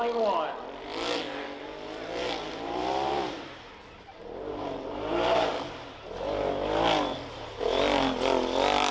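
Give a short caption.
Side-by-side UTV engine revving hard and backing off again and again as it runs a dirt obstacle course.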